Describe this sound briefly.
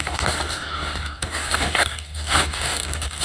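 Foam parts of a small RC plane being handled and pushed together: scattered sharp clicks and crackly rubbing.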